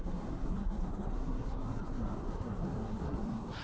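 A motor vehicle's engine running steadily, a low rumble with a constant hum. It stops suddenly near the end.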